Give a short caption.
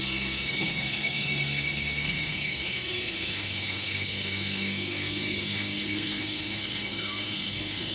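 Rainforest insect chorus.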